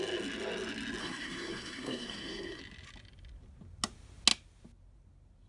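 Can motor and gears of a scratch-built HO-scale brass railcar whining with a wavering hum as it runs along the track, running noisily and unevenly, the car being off-form that day. The whine dies away about halfway through as the railcar stops, and a few sharp clicks follow.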